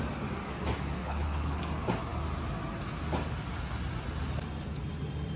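Steady low rumble of passing road traffic and vehicle engines, with a few sharp clicks about a half, one and a half and three seconds in.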